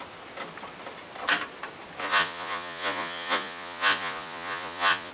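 Sharp metallic clicks, about five of them spaced irregularly around a second apart, as small screws and a screwdriver are worked at the Macintosh 512K's sheet-metal chassis frame.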